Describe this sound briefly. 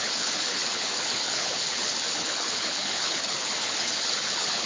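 Heavy rain falling steadily in a dense, even hiss.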